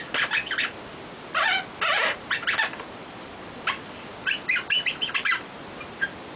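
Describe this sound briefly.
Oil-based marker squeaking on an inflated brown latex twisting balloon (Qualatex 260Q) as a face is drawn on it.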